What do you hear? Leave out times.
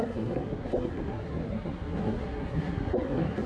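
Toei 5300 series commuter train running at speed, heard from inside the car: a steady rumble of wheels on rail with scattered clicks from rail joints.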